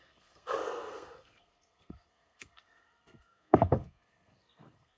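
A few sharp knocks and thuds, the loudest a quick cluster of three or four about four seconds in, with fainter knocks near the end and a short rustling noise near the start.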